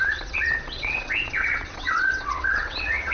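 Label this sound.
songbird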